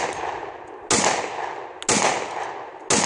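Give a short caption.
Ten shots from a new Glock 29 10mm pistol being broken in with ordinary loads rather than full-power ones.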